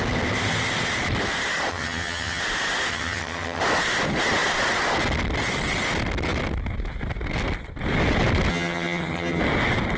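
Turboprop aircraft engines running with a steady high whine, mixed with wind rushing over the microphone. The noise grows quieter near the end.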